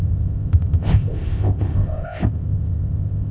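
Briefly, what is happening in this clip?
Steady low rumble of a car driving on a snow-covered road, heard from inside the cabin: engine and tyre noise.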